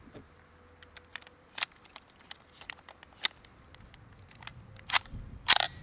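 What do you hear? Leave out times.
A 9mm KRISS Vector carbine being handled and readied to fire: a string of sharp metallic clicks and clacks as a magazine goes in and the action is worked.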